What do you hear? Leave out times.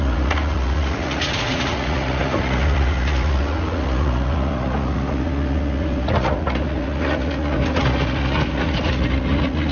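Kubota mini digger's diesel engine running steadily under load, its note rising and falling as the boom and bucket work. The bucket scrapes and knocks through soil, roots and stones.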